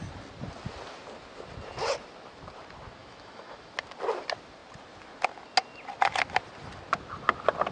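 Gear being handled in a plastic kayak's cockpit: a couple of soft swishes, then a run of sharp, irregular clicks and taps, some in quick clusters, over the second half.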